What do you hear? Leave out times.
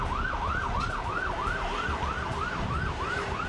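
Police vehicle siren in a fast yelp.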